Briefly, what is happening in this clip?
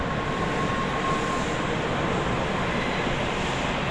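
Tokaido Shinkansen N700A train passing through the station at high speed.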